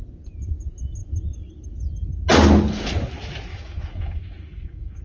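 A single shot from a 5.56 mm M16A2 rifle, about two seconds in: a sharp crack followed by an echo that dies away over about two seconds.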